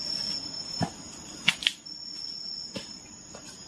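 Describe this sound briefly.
Footsteps rustling and snapping through dry undergrowth and leaf litter, fading as the walker moves off.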